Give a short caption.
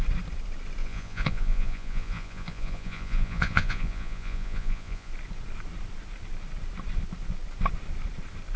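Mountain bike riding over a gravel and grass track: a steady low rumble of tyres and wind on the camera's microphone, broken by scattered sharp knocks and rattles as the bike goes over bumps.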